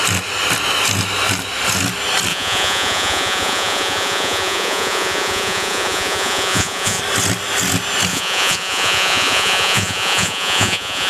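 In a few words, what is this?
dog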